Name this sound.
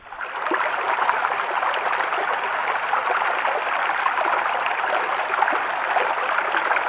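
creek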